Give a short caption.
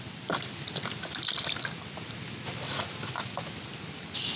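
Hands working in a wet, muddy hole among dry rice stubble: irregular small squelches and splashes mixed with crackles of straw, coming in short clusters.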